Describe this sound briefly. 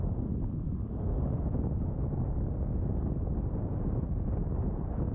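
Strong wind buffeting a helmet-mounted camera's microphone on a fast bicycle descent: a loud, steady, dense rumble.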